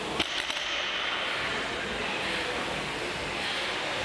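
A loaded barbell is set down on the gym floor between deadlift reps: one sharp clank of the weight plates about half a second in, with a brief rattle after it. Steady background noise continues throughout.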